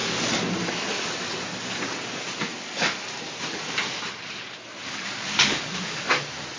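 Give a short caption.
A steady hiss, with a few sharp clicks and knocks spread through it.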